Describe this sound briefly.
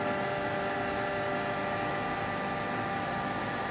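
Jaguar rotary screw air compressor running steadily under power: a constant machine drone with several steady whining tones above it.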